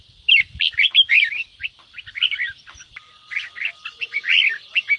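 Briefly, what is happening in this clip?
Red-whiskered bulbuls giving 'ché' calls.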